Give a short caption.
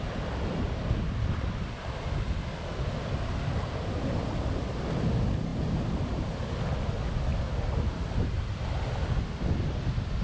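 Havasu Falls pouring: a loud, steady rush of falling water, with wind buffeting the microphone.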